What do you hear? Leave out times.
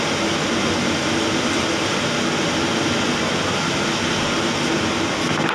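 Steady mechanical hum and hiss, like a fan or air conditioner running.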